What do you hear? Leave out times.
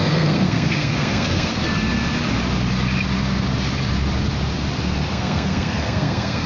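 Steady engine hum and traffic noise.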